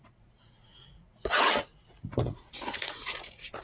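Clear plastic shrink wrap being torn off a sealed trading-card box. There is a sharp rip about one and a half seconds in and a shorter one soon after, then a crinkling, scratchy rustle as the film is pulled away.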